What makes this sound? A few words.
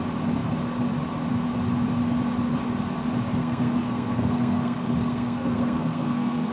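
mechanical hum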